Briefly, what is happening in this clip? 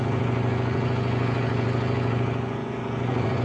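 Boat engine running steadily.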